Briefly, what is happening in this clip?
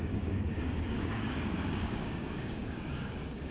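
Loaded container well cars of a long freight train rolling past close by.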